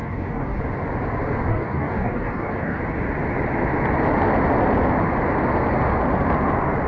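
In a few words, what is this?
road traffic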